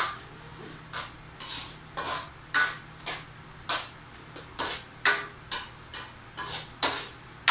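Repeated sharp taps of a kitchen utensil on a hard surface, roughly two a second at an uneven pace.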